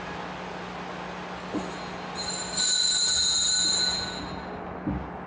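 A shrill ringing of several steady high tones, swelling in about two and a half seconds in, held for about a second and a half, then fading out; a faint low hum and a few soft knocks beneath it.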